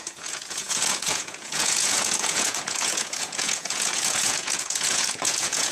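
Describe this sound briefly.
Plastic poly mailer bag crinkling and crackling as it is handled and torn open by hand, a dense run of rustling with a few brief pauses.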